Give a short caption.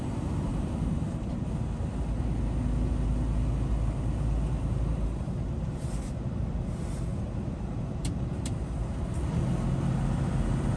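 Truck's diesel engine droning with road noise, heard inside the cab while descending a grade.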